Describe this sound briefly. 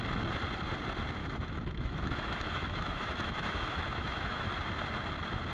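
Motorcycle riding at steady road speed: wind rushing over the camera microphone with the engine and tyre noise underneath.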